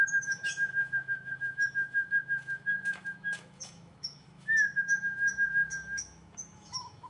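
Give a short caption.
Birds calling: runs of quick, evenly repeated whistled notes.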